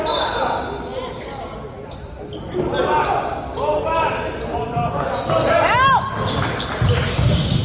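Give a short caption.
Basketballs bouncing and sneakers squeaking on a hardwood gym floor.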